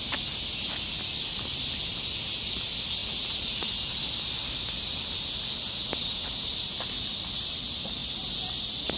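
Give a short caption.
A steady, high-pitched drone from a chorus of insects in summer greenery.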